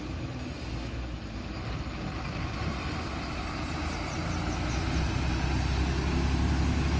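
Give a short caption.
Engines of cars, a minibus and light box trucks running under load as they climb a steep road past the microphone, with a horn tooting.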